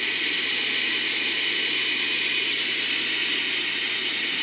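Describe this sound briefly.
Oil furnace burner firing after start-up: the burner motor and blower run with a steady hiss and rumble. The burner has lit, so the fuel supply problem is cured.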